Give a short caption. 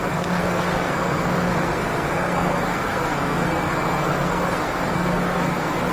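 Steady machinery drone inside the car ferry Blue Dolphin: a low hum over a broad rushing noise.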